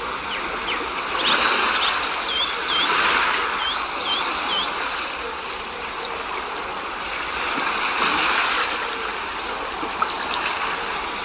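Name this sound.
water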